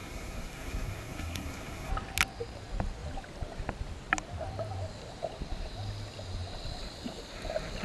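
Soft water sloshing and lapping, with a few light splashes from a dog paddling in shallow water.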